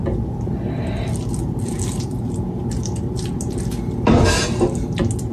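Soft, wet squishing of rice being mixed into beef trotter curry by hand on a plate. A single sudden loud sound breaks in about two-thirds of the way through.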